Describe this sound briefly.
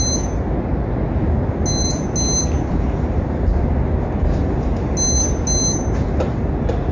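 A lightning detector beeping in pairs: three double beeps, each pair the signal of a lightning strike within 15 miles. Steady rain hiss underneath.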